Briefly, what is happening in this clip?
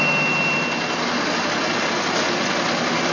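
Fire engine's engine idling steadily, a loud mechanical drone.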